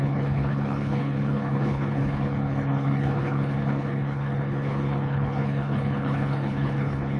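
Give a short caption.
Motor of a wooden river boat running at a steady cruising speed, a constant drone that holds one pitch throughout, with water rushing along the hull.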